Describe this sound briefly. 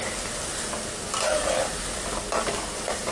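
Cabbage and onion pakoras deep-frying in hot oil in a metal kadai, a steady sizzle, with a metal spatula scraping and tapping against the pan as the pakoras are turned over.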